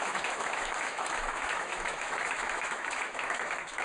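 Audience applauding: many hands clapping at once in a steady patter, fading away near the end.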